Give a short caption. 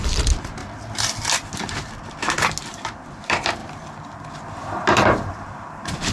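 Reflective bubble-foil insulation rustling and crinkling as it is unrolled, handled and cut, with scattered sharp clicks and scrapes.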